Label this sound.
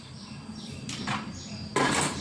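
rooster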